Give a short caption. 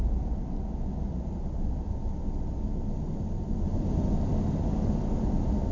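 Car engine and tyre noise heard from inside the cabin while driving along at a steady speed, a constant low rumble.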